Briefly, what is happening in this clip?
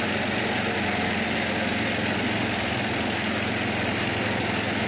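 John Deere tractor's small engine running steadily as the tractor is driven over sand and mud.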